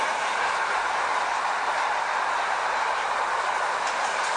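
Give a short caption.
Container freight train behind an electric locomotive running past close by: a steady rolling rumble of wagon wheels on the rails, with faint high squealing tones from the wheels on the curve.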